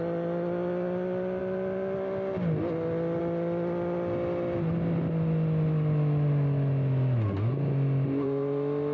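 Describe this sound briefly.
A Triumph Street Triple 765RS's inline three-cylinder engine running through a Scorpion Serket aftermarket exhaust while riding, its note rising and falling with the throttle.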